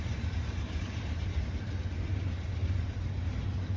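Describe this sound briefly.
Union Pacific diesel locomotive passing close by.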